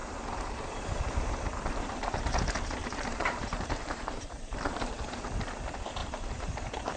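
Mountain bike riding fast down a rocky dirt trail: tyres crunching over rock, with many irregular knocks and rattles from the bike, and wind rumbling on the microphone.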